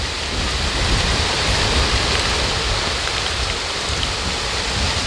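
Steady, even hiss of outdoor background noise with a faint low rumble, without distinct events.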